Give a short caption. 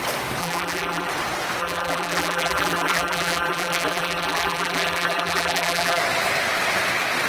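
O scale model trains running around the layout: a steady rolling rumble of wheels on the track and the hum of the locomotive motors.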